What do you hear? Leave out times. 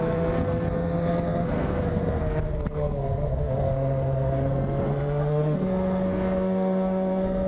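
Motorcycle engine running under way, its pitch climbing as it accelerates.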